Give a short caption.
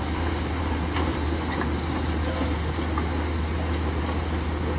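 Hyundai 210-class crawler excavator's diesel engine running steadily, with a low constant hum and several swells in loudness as the arm works.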